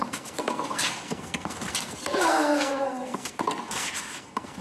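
Tennis rally on a clay court: sharp pops of the ball struck by the rackets back and forth about once a second, with a player's long grunt falling in pitch on a shot about two seconds in.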